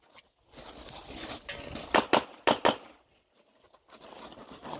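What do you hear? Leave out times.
Glock 34 9mm pistol shots fired in about seven quick strings of one to four shots.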